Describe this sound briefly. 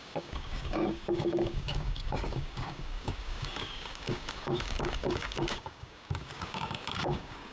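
Large knife chopping, cracking and scraping chunks of chaga fungus on a wooden cutting board: an irregular run of sharp knocks and cracks with scrapes in between.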